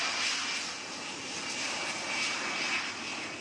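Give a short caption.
Ilyushin Il-76TD's four wing-mounted Soloviev D-30KP turbofan engines running as the jet moves on the runway: a rushing jet noise with a steady high-pitched whine.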